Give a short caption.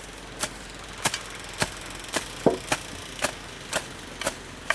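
A hoe chopping into grassy soil in repeated strokes, each a sharp thud.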